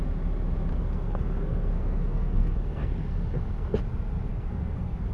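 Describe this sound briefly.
Low, steady rumble of a vehicle's engine heard inside its cabin, with a few faint clicks.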